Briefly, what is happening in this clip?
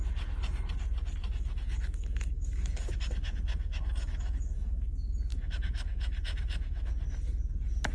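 Bottle opener scraping the latex coating off a paper scratch-off lottery ticket in quick back-and-forth strokes, in runs with a few short pauses, over a steady low hum.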